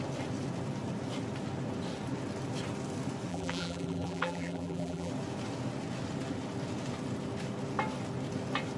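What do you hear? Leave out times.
Egg fried rice sizzling in a black wok while a metal spatula stirs and scrapes it, the spatula clicking against the wok now and then. A steady hum runs underneath.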